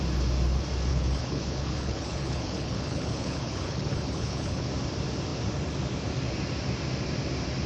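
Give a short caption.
City bus cabin noise while under way: a steady engine and road rumble heard from inside the bus.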